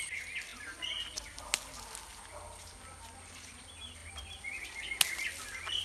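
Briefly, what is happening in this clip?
Birds chirping and calling outdoors in tree cover.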